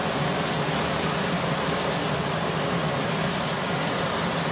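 Jet engines running on an aircraft carrier's flight deck: a loud, steady roar with a high whine over it.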